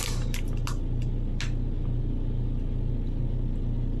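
A few faint crinkles and ticks of a plastic candy packet being handled in the fingers, the clearest about one and a half seconds in, over a steady low hum.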